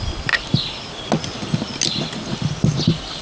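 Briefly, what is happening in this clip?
Aluminium rope pulleys and carabiners clicking and clinking against each other and on a wooden board while a rope is threaded through them by hand.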